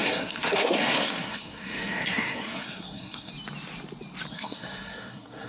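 Water splashing and sloshing at the bank about half a second in, from the small tench and landing net being handled in the water, then faint birdsong.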